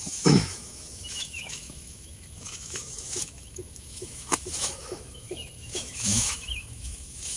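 Leaves and vines rustling and brushing against a handheld camera moving through trellised melon plants, with scattered knocks and a low thump about half a second in.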